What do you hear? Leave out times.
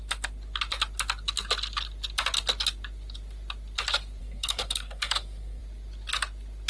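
Typing on a computer keyboard: quick, irregular runs of keystroke clicks broken by short pauses.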